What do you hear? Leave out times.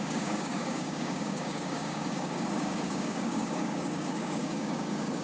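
Swaraj 8100 EX combine harvester running steadily under load while cutting wheat, its engine and machinery making one continuous, loud drone.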